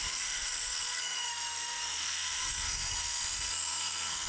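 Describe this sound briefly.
Micro electric RC helicopter built on XK K200 mechanics flying: a steady high-pitched whine from its motors and rotors, wavering slightly in pitch as the throttle changes. A few low buffeting gusts come and go.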